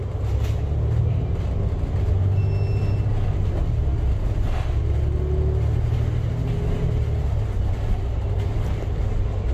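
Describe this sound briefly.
Alexander Dennis Enviro500 double-deck bus heard from on board: a steady low engine and road rumble with occasional faint rattles and clicks.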